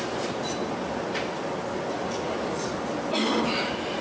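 A single loud cough about three and a half seconds in, over a steady hum of room noise.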